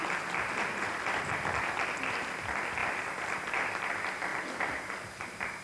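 A small audience applauding, the clapping thinning out and dying away about five and a half seconds in.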